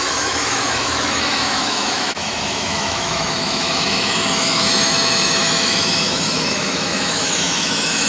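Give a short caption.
A realme TechLife robot vacuum running, its suction fan making a steady whooshing noise with a faint whine, and a few small clicks as it works across the floor.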